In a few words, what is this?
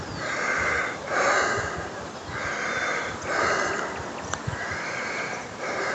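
breathing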